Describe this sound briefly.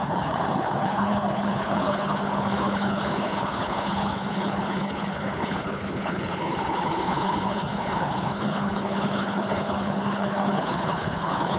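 John Deere 330C LC hydraulic excavator's diesel engine running steadily while the boom and bucket are worked.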